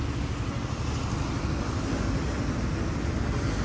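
Steady low rumble of a car running, with even road and air noise.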